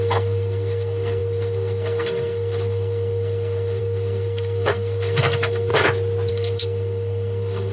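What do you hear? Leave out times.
A steady two-tone hum, one low and one higher, with a few light clicks and taps of small aluminium and wooden parts being handled.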